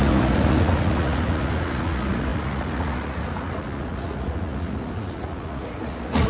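Crickets chirping steadily over a low engine hum that fades over the first few seconds. A single sharp click near the end.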